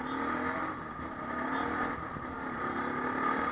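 Bajaj Pulsar NS200's single-cylinder engine pulling while riding in traffic, its pitch rising in three pulls over the few seconds as the rider accelerates.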